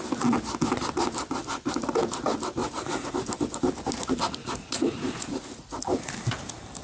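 Gloved fingers rubbing and pressing transfer paper down over a vinyl decal on a chrome badge: a steady run of scratchy rubbing with many small clicks and crinkles.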